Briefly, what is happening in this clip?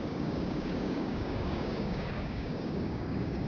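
Whitewater rapids rushing steadily around a kayak running a river rapid.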